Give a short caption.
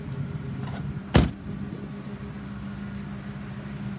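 Ford F-550's 6.8-litre V10 gasoline engine idling steadily.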